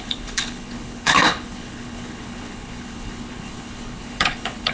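Plastic parts of a Play-Doh cheese-grater toy being handled: one louder plastic clack about a second in, then a few lighter clicks near the end, over a faint steady hum.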